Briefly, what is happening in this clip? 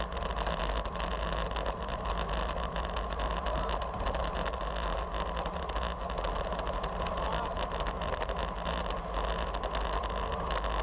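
Steady rush of wind buffeting an action camera's microphone on a moving road bike, with a deep rumble under it and no break.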